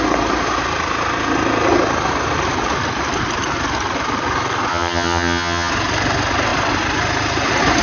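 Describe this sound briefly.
Honda XR250R's single-cylinder four-stroke engine running as the bike is ridden along a dirt track.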